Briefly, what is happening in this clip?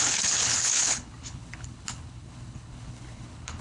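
Brown kraft packing paper in a cardboard box rustling and crinkling as it is pulled about, in three long spells with quieter pauses between.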